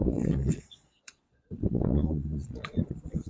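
Low rumbling wind noise on the microphone with indistinct voices. It cuts out completely for under a second midway, and there is a single sharp click about two and a half seconds in.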